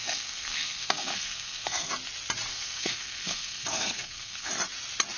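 Chopped okra, green peas and tomato sizzling steadily in a hot pan as they are stirred to mix in the spices. The spatula scrapes and knocks against the pan every second or so.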